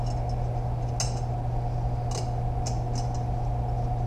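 Light metallic clicks and ticks from a 68RFE transmission's planetary gear set and drum being fitted back onto the output shaft by hand, the sharpest click about a second in, over a steady low hum.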